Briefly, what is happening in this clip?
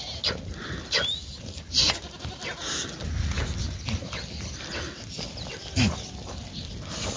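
Mixed flock of long-haired goats and sheep on the move, with an occasional short bleat and many scattered short clicks.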